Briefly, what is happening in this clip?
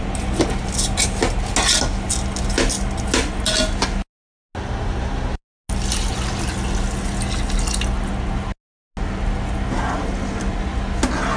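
A metal spoon stirring rice, beans and liquid in a rice cooker pot. It scrapes and knocks against the pot.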